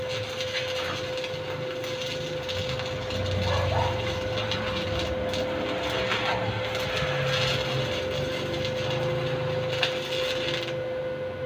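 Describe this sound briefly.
Electric arc welding on a steel-tube frame.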